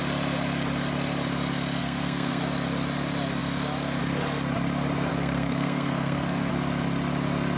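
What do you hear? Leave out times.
An engine runs steadily at one even speed throughout, with no revving, as motorised equipment does at a vehicle-rescue scene.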